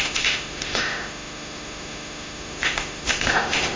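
Computer keyboard typing: a few keystrokes in the first second, a pause of about a second and a half, then a quick run of keystrokes near the end, over a steady hiss.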